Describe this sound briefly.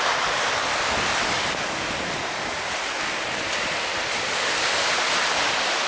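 Surf washing onto a sandy beach.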